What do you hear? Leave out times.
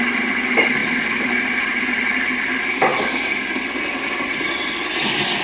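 Stacked metal fidget spinners whirring steadily as they spin down, with a few light clicks of spinners being handled.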